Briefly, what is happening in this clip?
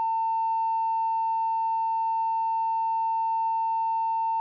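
Steady 900 Hz pure tone, driven by a function generator into a tube of air to set up a standing wave.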